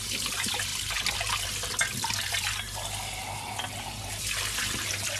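Kitchen faucet running into a stainless steel sink while dishes are rinsed by hand under the stream, with short clinks of the dishes.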